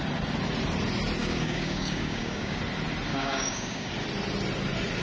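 Road traffic: a motor vehicle's engine runs close by, swelling and then easing, with a short horn toot a little over three seconds in.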